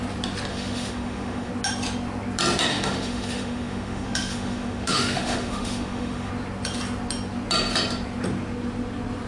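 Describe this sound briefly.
Crushed ice being scooped into tall glasses with a metal scoop: irregular clinks and scrapes of metal against ice and glass, over a steady low hum.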